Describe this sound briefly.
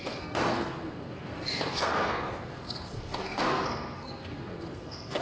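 Squash rally.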